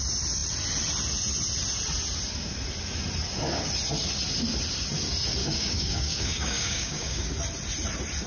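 Streamlined steam locomotive 3801, an NSWGR C38-class 4-6-2 Pacific, moving slowly along the line with a loud, steady hiss of escaping steam over a low rumble of the engine and wheels, and a few knocks about three and a half seconds in.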